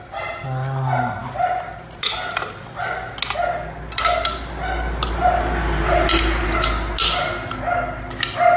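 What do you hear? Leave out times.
A metal spoon scraping and clinking against a plastic bowl and a blender jar while a chili paste is scraped out and mixed into cut radish, with sharp clinks now and then.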